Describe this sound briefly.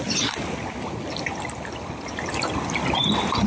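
Small birds chirping.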